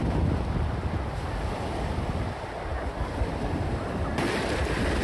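Small waves of the Lagoa dos Patos washing onto a sandy shore, a steady wash with wind rumbling on the microphone. The wash gets louder and brighter about four seconds in.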